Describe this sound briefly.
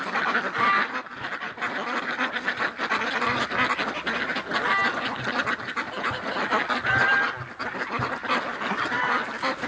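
A large flock of domestic ducks quacking non-stop, many calls overlapping, with geese honking among them.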